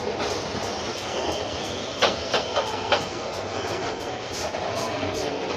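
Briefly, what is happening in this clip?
Train rolling along the rails with a steady rumble of wheel noise.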